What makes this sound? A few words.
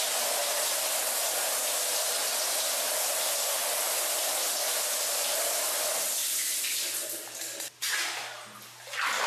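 shower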